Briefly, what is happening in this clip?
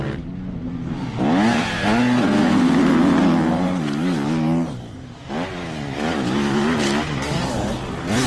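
Enduro dirt bike engines revving hard through the gears, pitch climbing and dropping again and again as several bikes accelerate and pass.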